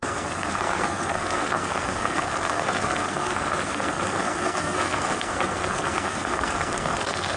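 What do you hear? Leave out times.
A few short soft knocks as slices of meat are dropped into a foil pan.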